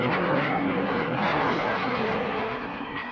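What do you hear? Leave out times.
Jet aircraft flying past.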